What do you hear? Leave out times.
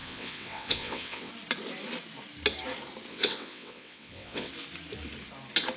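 Pork pieces frying in a wok with tomato sauce just added.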